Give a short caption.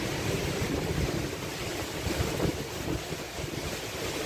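Thunderstorm downburst: heavy rain and gusting wind, a steady rushing with low rumbles of wind on the microphone.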